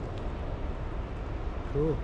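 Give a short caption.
Steady rushing of water released through Sutton Dam's outlet into the Elk River, with a deep rumble underneath.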